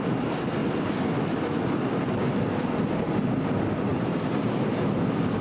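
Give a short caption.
Seed potato cutting machine running: its conveyor and spool rollers clatter steadily as potatoes tumble and knock across the rollers, a loud continuous rattle of many small knocks.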